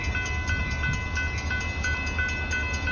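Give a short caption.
A grade-crossing bell rings steadily over the low rumble of an approaching EMD GP40-2 diesel locomotive.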